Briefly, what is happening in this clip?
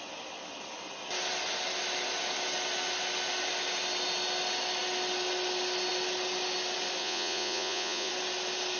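Plunge router running steadily with a constant whine, cutting a T-track dado in plywood.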